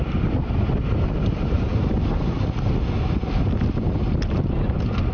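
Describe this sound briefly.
Wind rushing over the camera microphone of a road cyclist riding at race speed, with tyre and road noise underneath.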